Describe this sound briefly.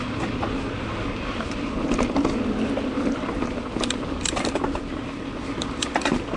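Mountain bike ridden along a dirt trail.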